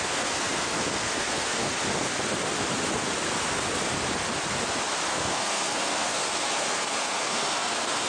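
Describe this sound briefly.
Glacial meltwater torrent pouring out of the ice cave at a glacier's snout: a loud, steady rush of churning white water.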